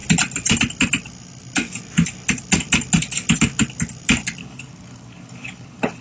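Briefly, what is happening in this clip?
Typing on a computer keyboard.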